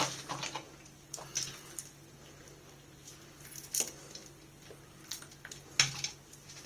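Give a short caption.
Scattered handling noises: light knocks, clicks and rustles of objects being moved about a ceramic washbasin.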